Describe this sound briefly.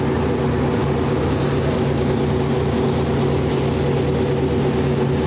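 Fireboat's diesel engines running steadily under way, a constant droning hum, with water rushing along the hull.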